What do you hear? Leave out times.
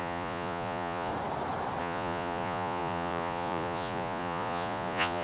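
Open-field ambience: a steady low hiss with a few faint bird chirps.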